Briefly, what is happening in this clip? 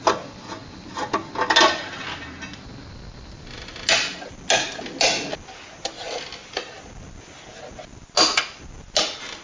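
Sharp metal clicks and clinks from a screwdriver working the rusty screws out of the painted sheet-metal housing of 1930s Kitway kitchen scales. They come as scattered single clicks in short clusters, about a dozen and a half in all.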